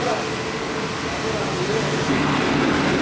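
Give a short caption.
High-pressure washer jet spraying water onto a foam-covered car body, a steady loud hiss with the spray spattering off the panels.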